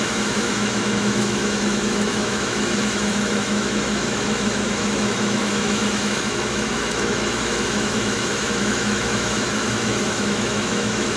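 Steady mechanical hum of a vehicle running while parked, heard from inside its cabin, with a constant low tone and the rush of the air-conditioning fan.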